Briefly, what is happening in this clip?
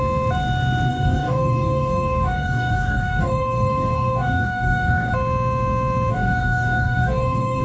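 Two railway level-crossing alarms sounding together from horn loudspeakers.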